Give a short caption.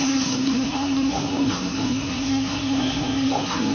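Electric potter's wheel running with a steady low hum while wet hands squeeze the spinning clay wall inward to collar it, with faint rubbing of hands on wet clay.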